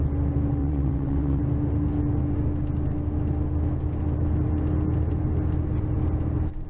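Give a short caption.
Truck engine and drivetrain running with a steady low drone and a whine.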